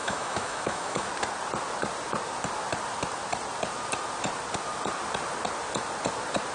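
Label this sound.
stick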